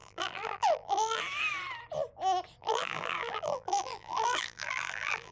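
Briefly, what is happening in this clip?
A baby laughing in a long run of repeated bursts, some of them belly laughs, as he is nuzzled and kissed.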